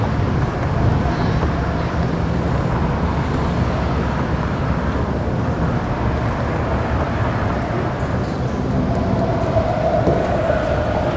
West Loop Gate, Chicago, IL, USA - Nearing Union Station, Chicago (Urban ambiance)
Simple recording of downtown ambiance near Chicago's Union Station. Just me with a Tascam DR-07 set up on a concrete ledge, peering out towards cabs and bikers racing down one of the city's busier avenues. Used a wind screen and low cut filter, was around 9 AM in the middle of July morning commute. You can also hear people walking past and pulling luggage on rollers and little bits of their conversations.